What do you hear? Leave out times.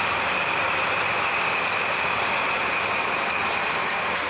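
Two JNR DD51 diesel-hydraulic locomotives hauling a freight train pass close under power, their engines' steady drone giving way to the rumble of container flatcars rolling by on the rails.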